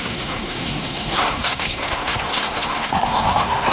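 Men urinating outdoors: a steady splashing trickle of liquid hitting the ground and undergrowth.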